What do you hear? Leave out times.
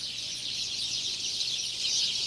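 A steady, dense chorus of many small birds chirping at a high pitch, without a break.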